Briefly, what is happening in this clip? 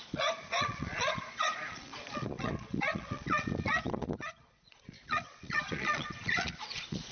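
Border collie cow dog barking in quick runs of short barks.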